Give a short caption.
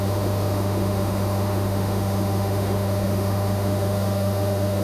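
Engine of a Hwaseong DW-3060 shredder running.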